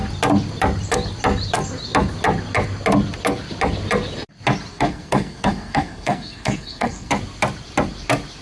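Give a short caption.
Hatchet chopping and shaping wooden boat planks by hand.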